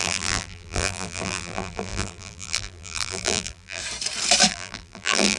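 Plastic zip-lock bags and paper seed packets crinkling and rustling as they are handled, in short irregular rustles and clicks.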